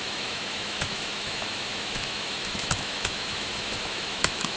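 Computer keyboard typing: scattered, irregular keystrokes over a steady hiss.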